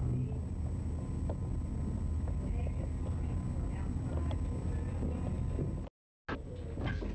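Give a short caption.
Heavy low hum with a steady high whine from a poor-quality 1981 reel-to-reel videotape soundtrack.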